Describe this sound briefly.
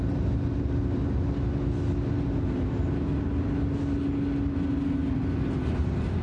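Freight train passing close by.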